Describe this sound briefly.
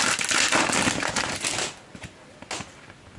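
Foil Panini Adrenalyn XL card packet being torn open and crinkled in the hands.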